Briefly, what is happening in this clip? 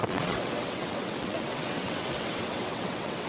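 Rushing water of a shallow rocky river flowing around a stationary 4x4's wheels, a steady even hiss.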